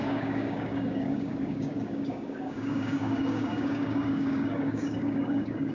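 Steady machinery hum with a constant low drone in a long concrete tunnel, with a few scattered light clicks over it.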